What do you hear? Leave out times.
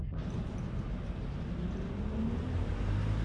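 Street traffic: vehicle engines running steadily past, with their pitch slowly shifting.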